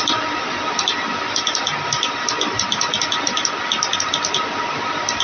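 Computer mouse clicking repeatedly: two single clicks, then a quick run of several clicks a second from about one and a half seconds in, as the pointer clicks down through a scrolling list.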